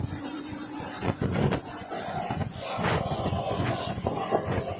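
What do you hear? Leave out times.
CNC plasma cutting machine's torch arc running on steel plate, arc-marking frame and bracket lines: a loud steady hiss with a high whine over it and crackling throughout.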